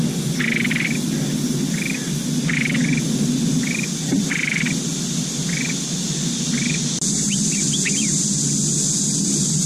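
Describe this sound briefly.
Collared finchbill nestling begging: a loud burst of high calls as it is fed.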